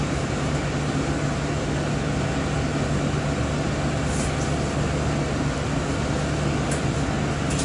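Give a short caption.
A steady low hum.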